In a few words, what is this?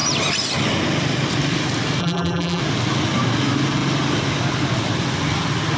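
monkey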